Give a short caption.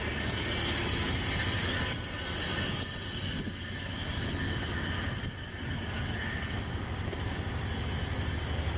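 Loud, steady machinery drone.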